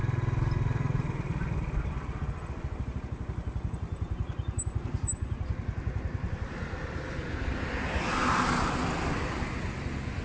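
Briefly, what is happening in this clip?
Motorcycle engine running under the rider as it rides along.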